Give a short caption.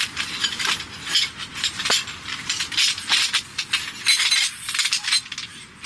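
Metal poles of a folding camp stand clinking and rattling as they are taken from a nylon stuff sack and fitted together, with the bag rustling.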